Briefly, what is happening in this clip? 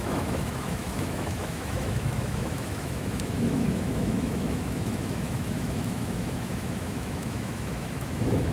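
Heavy rain pouring steadily.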